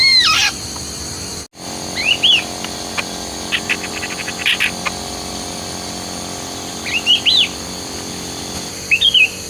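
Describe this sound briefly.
Sooty-headed bulbul calls.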